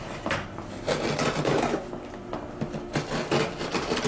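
A utility knife cutting through packing tape on a cardboard shipping box, in short irregular scratching and scraping strokes with a few clicks.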